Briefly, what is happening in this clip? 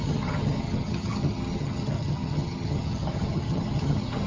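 Front-loading Bosch WAT28490NL washing machine being set up over a steady hum.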